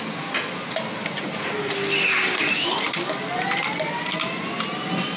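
Sharp clicks and clacks from handling a cartridge dispensing gun, with a short hiss about two seconds in. Faint whines that slowly rise in pitch run underneath from about two seconds on.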